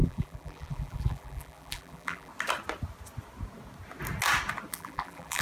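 Kinder Joy plastic egg capsule and its foil and plastic wrapping being handled: scattered crinkles and clicks, then two louder crackling spells, one about two-thirds through and one near the end, as the orange toy capsule is opened.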